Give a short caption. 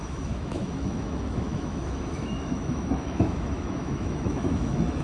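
R46 subway car running on the track, heard from inside the car: a steady rumble with wheels knocking over rail joints now and then and squealing at times.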